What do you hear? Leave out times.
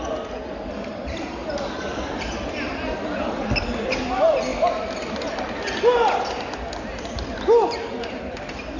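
Sports-hall sound during badminton play: sneakers squeaking on the court floor in short, sharp squeals, frequent sharp taps of rackets hitting shuttlecocks, and a steady murmur of voices echoing in the hall.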